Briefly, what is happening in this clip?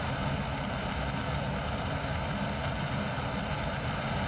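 Large leaf-blower-fed rocket casting burner firing steadily, a continuous rush of burning fuel and forced air, running without its oxygen lances.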